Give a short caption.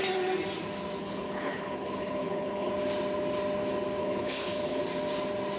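Simco CSC-5160N CNC spring coiling machine running while it winds heavy suspension coil springs from wire: a steady machine hum with several held tones.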